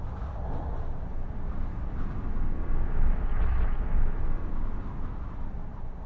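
Wind rushing and buffeting, heavy in the low end, swelling to its loudest about halfway through and easing off toward the end.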